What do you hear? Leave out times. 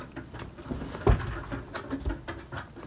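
Irregular scraping, creaking and knocking as a cold new plastic runner strip is forced along a dog sled's quick-change runner track.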